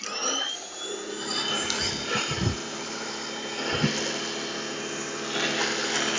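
Sun Joe SPX-4004 electric pressure washer's motor spinning up as the trigger is pulled, its whine rising and then holding steady. Under it is the hiss of the soap nozzle spraying on the low-pressure setting.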